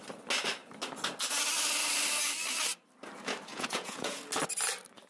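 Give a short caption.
Cordless drill and driver running in many short bursts, boring holes and driving screws through galvanized sheet-metal roof flashing.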